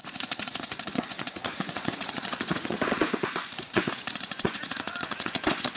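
Paintball markers firing in rapid, continuous strings, a dense run of sharp pops at many shots a second with several guns going at once.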